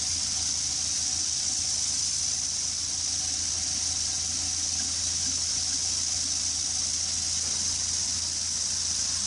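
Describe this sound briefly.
A SEAT 600's rear-mounted four-cylinder engine being started.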